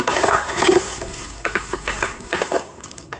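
A spoon scooping nigella seeds out of a plastic jar, the seeds rattling against the jar. A string of small, irregular clicks and rustles.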